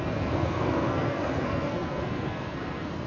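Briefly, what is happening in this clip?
Breaking ocean surf and wind on the microphone: a loud, steady rushing noise that swells and eases slightly.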